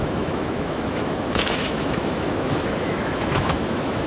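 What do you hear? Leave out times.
Loose volcanic stones clacking and scraping against each other as they are lifted and set down, with several sharp knocks.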